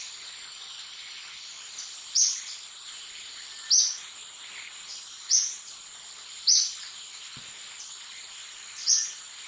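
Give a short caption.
Steady high-pitched insect drone, such as cicadas or crickets.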